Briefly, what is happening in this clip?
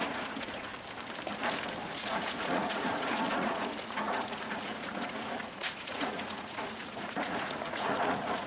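Dense, steady crackling noise of wind buffeting the microphone and gravel crunching under the wheels on a dirt road.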